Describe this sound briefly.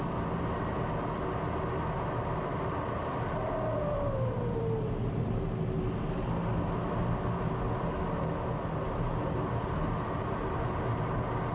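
John Deere 6230 Premium tractor's diesel engine running under load, heard from inside the cab, its turbocharger whistle falling in pitch each time the throttle eases off, several times over a steady engine drone. The turbo's variable-geometry control is switched off.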